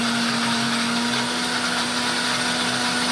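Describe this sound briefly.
Countertop blender motor running steadily as it blends pancake batter of oats, banana, egg and yogurt.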